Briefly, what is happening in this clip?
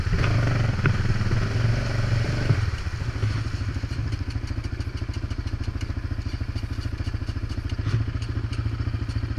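Yamaha Raptor 700 quad's single-cylinder engine running as it drives through standing water on the trail.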